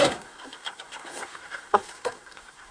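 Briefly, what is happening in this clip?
Scattered knocks and clinks at irregular intervals.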